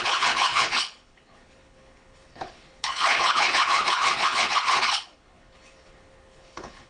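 Coarse rat-tail file rasping inside the hole of a metal washer in quick strokes, enlarging the hole to fit over a coilover damper rod's threaded top. The filing runs for about a second, pauses, and comes in again for about two seconds.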